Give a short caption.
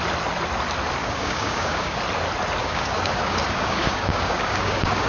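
Shallow river running over stones: a steady rush of water.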